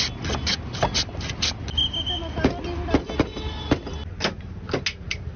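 Busy street ambience: a steady low rumble of traffic under scattered voices, with many sharp clicks and knocks throughout and a brief high tone about two seconds in.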